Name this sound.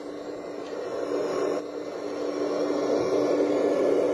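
RC excavator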